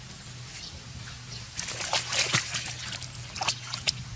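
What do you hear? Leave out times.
A dog splashing and sloshing in shallow pond water.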